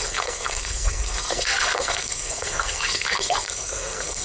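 Scattered splashes and sloshing in shallow stream water as a small hooked snakehead is played in on a baitcasting rod, with the sharpest splashes about one and a half seconds in and again past three seconds.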